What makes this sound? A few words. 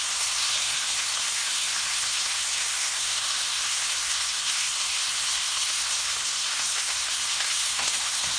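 frying meat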